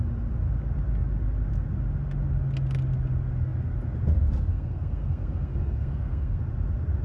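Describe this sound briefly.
A car's engine and tyre noise on a wet road, heard from inside the cabin while driving slowly.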